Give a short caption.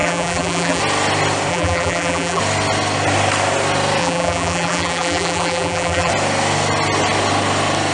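Coconut husk peeling machine running, its rotating rollers tearing the husk off coconuts fed in by hand: a steady drone from the drive with scattered sharp cracks and clatter of husk.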